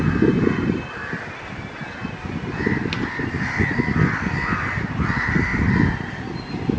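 Crows cawing repeatedly, over a low, uneven rumble.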